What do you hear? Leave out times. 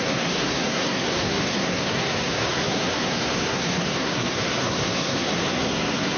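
John Deere 9500 combine harvesting corn, its corn head pulling stalks through the row units: a loud, steady rush of machine and crop noise with a faint hum underneath.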